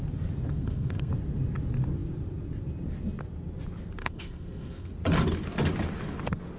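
Low-floor Bombardier Variotram tram rumbling from inside as it slows to a stop. About four and a half seconds in, a loud, short rush of noise with clicks as its door opens.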